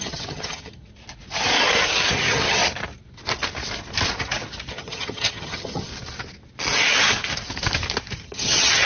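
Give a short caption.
Bursts of rustling, scraping handling noise.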